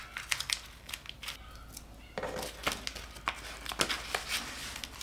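Dry nori seaweed sheets crinkling and crackling faintly as hands fold them around rice balls, a scatter of short crisp crackles.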